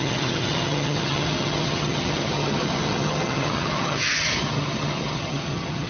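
Fire engine's diesel engine running as the truck drives away, with one short, loud hiss of its air brakes about four seconds in.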